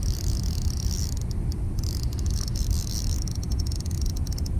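Steady low rumble of wind buffeting the camera microphone, with faint irregular ticking high up from about a second in.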